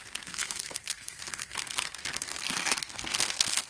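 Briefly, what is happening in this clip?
Clear plastic bag crinkling as a packaged belt is handled and turned over inside it.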